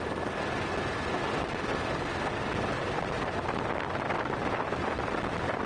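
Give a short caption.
Helicopter in flight: a steady, even rushing noise with a faint steady high whine running through it.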